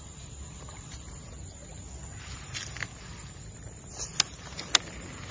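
Steady high-pitched insect drone, with a few sharp clicks near the middle and a louder single click about four and a half seconds in.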